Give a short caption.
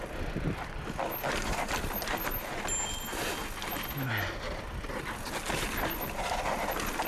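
Mountain bike riding down a dirt trail: tyres running over dirt and rock, with a steady stream of small knocks and rattles from the bike over the bumps.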